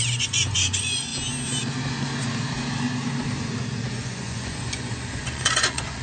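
A steady low engine-like drone, with a short cluster of clicks about five and a half seconds in.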